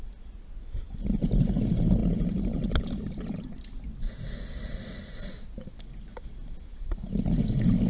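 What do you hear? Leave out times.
Scuba diver breathing through a regulator underwater, in a slow steady cycle.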